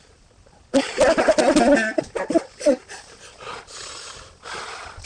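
A girl's wordless distressed vocal sounds, a "major meltdown": pitched whines and cries starting about half a second in, then breathy huffing.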